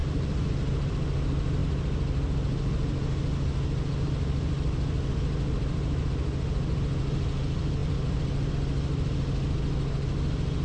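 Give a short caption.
Helicopter in steady flight: a loud, even drone with a strong steady low hum.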